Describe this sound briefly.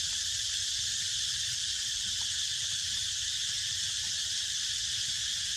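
Loud, steady chorus of insects droning without a break, high-pitched and even.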